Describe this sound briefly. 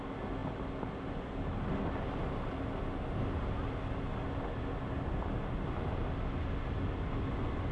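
A car driving, heard from a microphone on its hood: a steady engine drone under wind and road noise.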